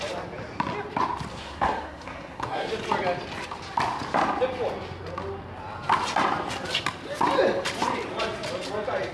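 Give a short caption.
A small rubber ball in a doubles rally, slapped by gloved hands and smacking off the concrete wall and ground in sharp slaps at irregular intervals. Players' voices and calls run in between.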